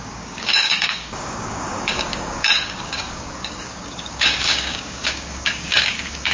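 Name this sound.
tent poles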